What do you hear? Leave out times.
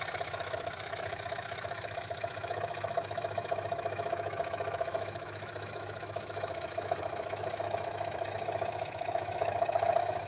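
Sealey SM1302 scroll saw running, its blade cutting through plywood: a steady motor hum under a louder cutting noise.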